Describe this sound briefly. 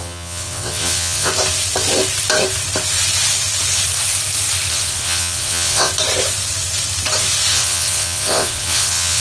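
Aromatics (shiitake mushrooms, ginger and a garlic, pepper and coriander-root paste) sizzling in oil in a pan as they are stir-fried, with scattered clacks and scrapes of the spatula against the pan.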